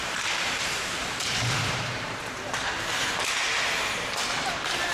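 Ice hockey in play: skate blades scraping the ice and sharp clicks of sticks and puck over a steady rink noise, with one heavy thud about one and a half seconds in.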